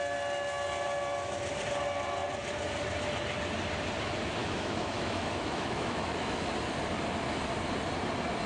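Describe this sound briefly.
Amtrak passenger train passing at speed.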